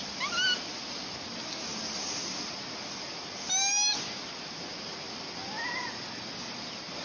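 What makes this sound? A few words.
monkey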